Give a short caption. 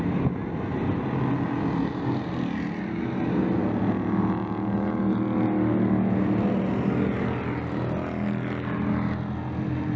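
Dirt-track race trucks' engines running hard around the oval, a continuous loud drone whose pitch rises and falls several times as trucks pass by.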